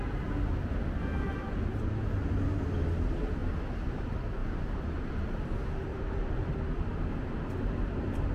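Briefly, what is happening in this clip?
Steady low rumble of vehicles, the kind heard from traffic.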